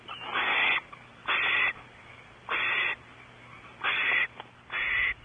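Barn owl giving five harsh, hissing screeches about a second apart, each lasting about half a second.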